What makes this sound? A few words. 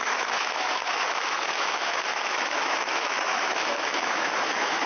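applause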